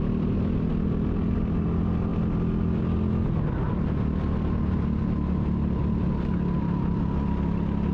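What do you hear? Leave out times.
Go-kart engine noise running loud and steady, with a few brief dips in pitch.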